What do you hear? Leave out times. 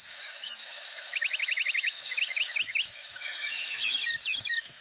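Tropical rainforest chorus.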